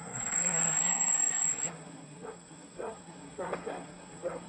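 A car pulling up and stopping, a rush of engine and tyre noise with a high steady whine for the first two seconds. Then a dog barks several times in short yaps.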